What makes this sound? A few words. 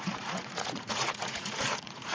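handling noise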